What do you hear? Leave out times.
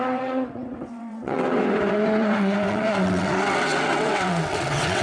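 Rally cars driven flat out on a tarmac stage: the engine note climbs and drops again and again as they rev through the gears and lift off for corners.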